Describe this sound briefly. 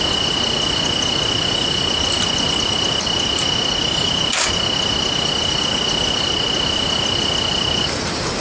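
Insects singing.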